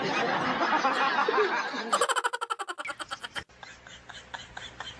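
A quick, rapid snickering laugh about two seconds in that fades out within a second and a half, over a haze of background noise.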